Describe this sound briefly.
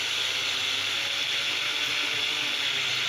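Electric mixer grinder (mixie) grinding soaked raw rice in its steel jar.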